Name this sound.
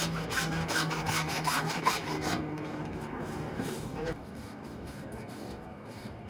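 hacksaw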